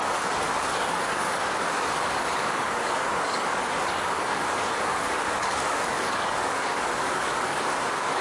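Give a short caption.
Steady outdoor background hiss, with a few faint, short bird calls scattered through it.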